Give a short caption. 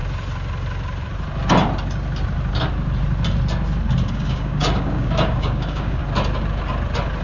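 Farm tractor's diesel engine running steadily as it tows an empty steel tipping trailer, with the trailer clanking and banging over rough ground.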